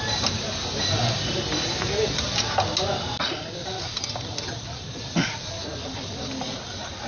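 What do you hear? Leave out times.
Irregular sharp metallic clicks and taps of hand tools against the injection pump mounting on a diesel engine, as the pump is fastened in place.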